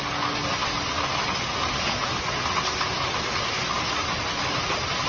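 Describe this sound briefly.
Heavy rain pouring down in a steady, unbroken downpour.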